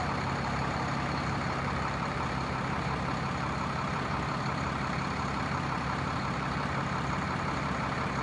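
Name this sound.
bus engine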